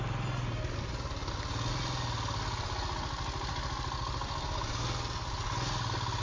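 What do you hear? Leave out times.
Royal Enfield Himalayan's single-cylinder engine running steadily under way on a dirt lane, with road and wind noise.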